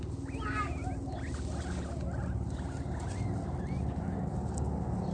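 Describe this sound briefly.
Guinea pigs chewing fruit and vegetables: many small, quick crunching clicks over a steady low hum.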